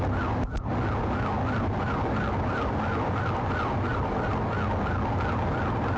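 Police car siren on the fast yelp setting, its pitch rising and falling about three times a second, heard from inside the pursuing patrol car over steady engine and road noise at freeway speed. The yelp comes in about half a second in.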